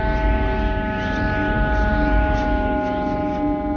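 A sustained ambient drone of background score: several steady held tones over a low rumble, unchanging throughout.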